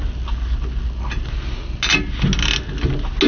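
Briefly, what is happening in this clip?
Torque wrench ratcheting on the U-bolt nuts of a Safe-T-Plus steering stabilizer bracket.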